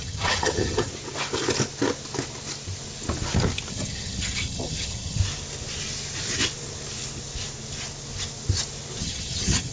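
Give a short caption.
Metal spoon and silicone spatula stirring flour into sausage crumbles in a hot frying pan: scattered scrapes and taps against the pan over a low sizzle.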